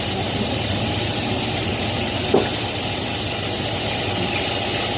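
Steady rushing noise from a lit gas stove burner under a covered wok and a wall exhaust fan, with one sharp knock about two and a half seconds in.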